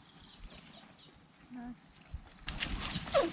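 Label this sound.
songbirds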